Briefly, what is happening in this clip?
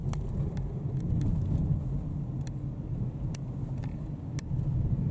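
Car engine and road noise heard inside the cabin: a steady low rumble, with scattered sharp clicks.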